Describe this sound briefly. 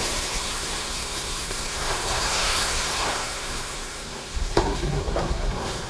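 Cream poured from a carton into a hot stainless skillet of softened onions and sage, hissing and sizzling as it hits the pan.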